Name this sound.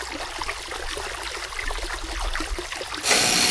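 sound effects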